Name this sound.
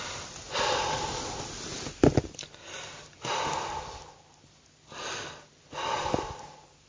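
breathing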